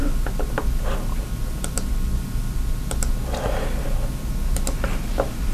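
Irregular sharp clicks from a computer keyboard and mouse, over a low steady hum.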